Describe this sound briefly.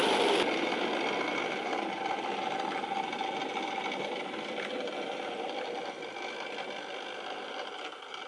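Model railway train running on its track: a model ex-LYR 2-4-2T tank locomotive's electric motor whirring with a faint whine, and its goods wagons rattling and clicking over the rail.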